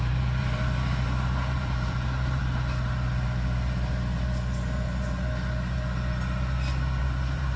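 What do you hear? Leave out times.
Heavy diesel machinery running steadily: a dump truck and a small crawler bulldozer working on a soil fill, giving a continuous low engine drone.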